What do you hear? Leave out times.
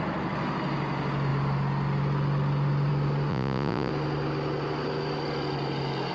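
Truck-like engine sound of remote-control construction machines at work.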